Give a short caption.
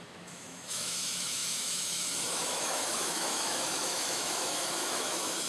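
Loud, steady hiss of rushing air from industrial forming or cutting machinery.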